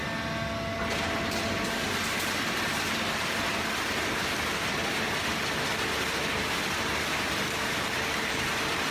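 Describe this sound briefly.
Fully automatic horizontal hydraulic baling press running.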